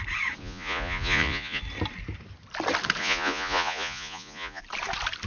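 Hooked bass splashing and thrashing at the surface right beside a kayak as it is fought in, the splashing heaviest from about two and a half seconds in.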